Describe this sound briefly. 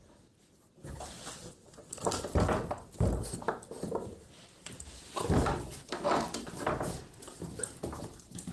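Labrador puppy playing excitedly, making short, irregular dog noises amid knocks and scrapes against a door.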